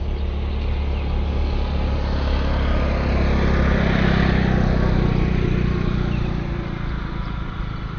Zhanqian Rd., Zuoying Dist., Kaohsiung City - Early morning street
Early morning street, Traffic sound, birds sound
Binaural recordings, Sony PCM D100+ Soundman OKM II